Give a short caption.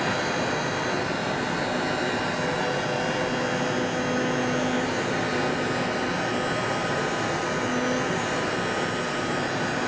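CNC oscillating knife cutting machine running while it cuts a door mat: a loud, steady mechanical noise, with a low hum that comes and goes in stretches.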